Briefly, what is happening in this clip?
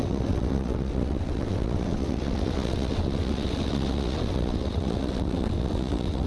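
Steady wind rumble buffeting the microphone of a camera mounted on a moving car, mixed with the car's road noise.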